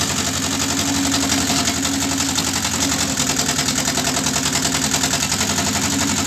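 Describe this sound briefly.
Engine of a wedge-type firewood-splitting machine running steadily under load as the wedge is driven through logs.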